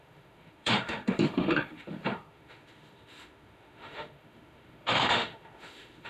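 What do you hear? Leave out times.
Kitchen handling noises.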